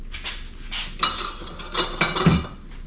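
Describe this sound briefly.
Kitchen clatter as chicken is scraped from a stainless steel bowl into a skillet of Alfredo sauce.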